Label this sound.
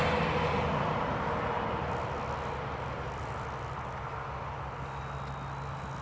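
engine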